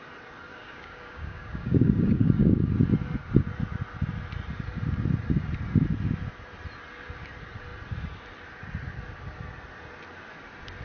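A steady chorus of insects buzzing in the background. An uneven low rumble comes in about one and a half seconds in and is the loudest sound until about six seconds in.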